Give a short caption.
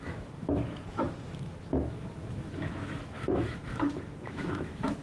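Kitchen knife cutting raw liver into small cubes on a wooden cutting board.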